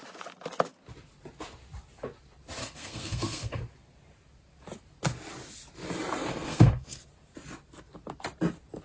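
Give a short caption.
Cardboard keyboard packaging being handled and opened: the box rubbing and scraping as it is turned and its sleeve slid off, with scattered taps and knocks.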